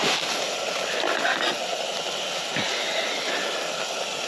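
Mushrooms frying in butter in a pot on a camping gas-canister stove, sizzling steadily, with a few light knocks and clicks, around a half and one and a half seconds in and again near the end.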